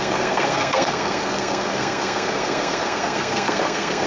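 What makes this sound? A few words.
boat engine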